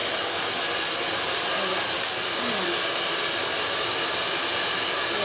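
Water running steadily from a shampoo-basin sprayer over the client's hair and into the basin as it is rinsed: an even, unbroken hiss.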